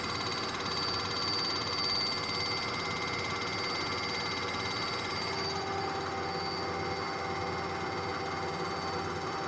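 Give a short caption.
Bridgeport vertical milling machine running a large fly cutter in a slow, light facing cut across an aluminium Honda GX610 cylinder head, resurfacing the head-gasket sealing surface flat. It makes a steady whine with several high tones.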